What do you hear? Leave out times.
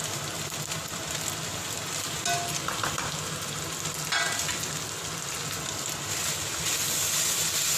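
Beef stir-frying and sizzling in a wok as sliced onions, dried red chillies and ginger are tipped in and stirred through.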